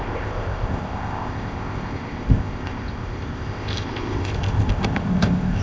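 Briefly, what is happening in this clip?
Keys jangling and clicking at the cylinder lock of a painted wooden door.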